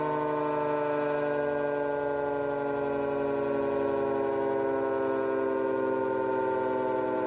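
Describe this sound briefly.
Federal Signal 3T22 three-tone electromechanical warning siren sounding its loud, steady chord. The whole chord slides slowly lower in pitch as the siren winds down.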